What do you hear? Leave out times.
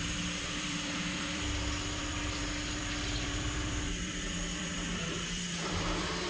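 CNC mill drilling 6AL-4V titanium with an indexable insert drill under flood coolant: a steady machine tone and low rumble over the hiss of coolant spray.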